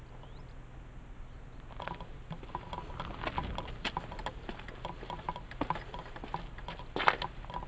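Footsteps on stone and rough ground: irregular light crunching taps that start about one and a half seconds in, over a low steady background hum.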